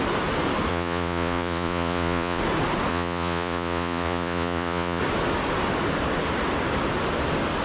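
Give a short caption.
Small mountain stream rushing over rocks and riffles, a steady wash of water noise.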